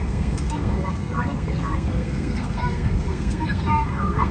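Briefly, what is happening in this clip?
Steady low rumble inside the cabin of a Boeing 737 moving slowly on the ground, with indistinct voices talking underneath.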